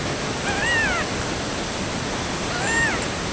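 Cat giving two short meows about two seconds apart, each rising then falling in pitch.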